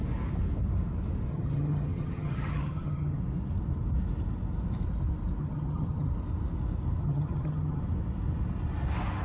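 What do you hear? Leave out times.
Car driving along a two-lane road, heard from inside the cabin: a steady low rumble of engine and tyres on the road, with several short whooshes as oncoming cars pass.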